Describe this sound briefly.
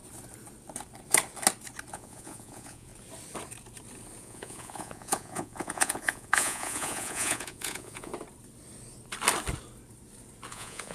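Cardboard toy-train box being handled on a wooden table: scattered taps and knocks with short scraping, rustling sounds as it is turned over and slid about.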